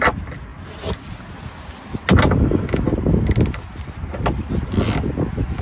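Metal clanks and knocks from hands and tools working on car suspension parts: a loud clunk about two seconds in, then a second or so of clattering, and a few sharp clicks near the end.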